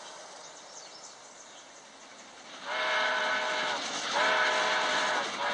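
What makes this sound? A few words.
steam whistle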